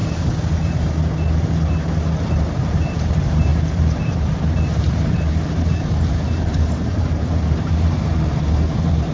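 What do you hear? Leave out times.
Kubota DC-70 rice combine harvester running steadily while cutting rice, its diesel engine and threshing machinery making an even, low hum.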